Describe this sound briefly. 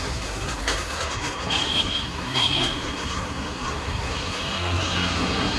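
A vehicle engine running with a steady low rumble and a few knocks.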